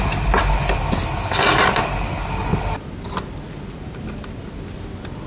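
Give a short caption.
Thin wire being threaded and pulled through pieces of toilet-roll cardboard.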